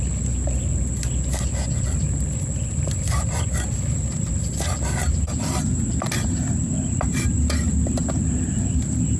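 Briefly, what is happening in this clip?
Scattered sharp knocks of a cleaver on a wooden chopping board over a steady high-pitched insect drone.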